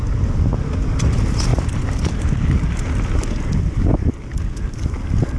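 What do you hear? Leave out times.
Wind noise rumbling on the camera microphone of a mountain bike descending a dirt singletrack at speed. Frequent short clicks and knocks come from the bike rattling over the trail throughout.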